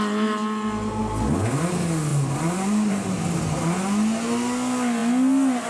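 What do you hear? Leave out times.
Rally car engine revved hard again and again.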